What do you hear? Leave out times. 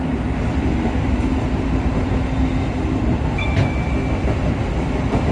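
Class 334 Juniper electric multiple unit under way, heard from inside the carriage: a steady hum from the traction motor cooling fans over rumbling wheel and track noise.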